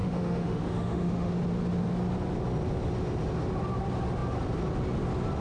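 Sea-Doo personal watercraft's engine running steadily at cruising speed, with a constant low hum and the rush of water and air beneath it. The engine note dips slightly about two and a half seconds in.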